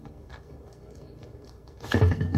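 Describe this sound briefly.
Crunching of a block of baked cornstarch.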